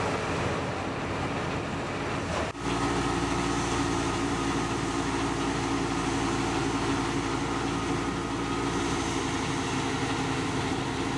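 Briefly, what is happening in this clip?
A wheat thresher driven by an Al Ghazi tractor runs steadily.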